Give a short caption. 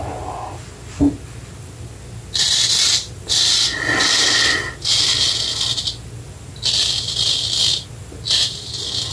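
Straight razor scraping through lathered stubble.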